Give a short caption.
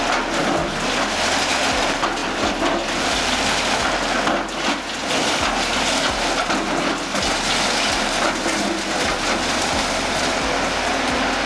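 Tata Hitachi hydraulic excavator running while its bucket smashes and tears through a concrete roof, with broken concrete and debris crashing and clattering down. A steady engine hum runs under repeated sharp cracks.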